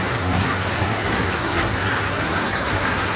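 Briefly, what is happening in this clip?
Steady mechanical rumble and rattle over a constant low hum: fairground ride machinery running without a break.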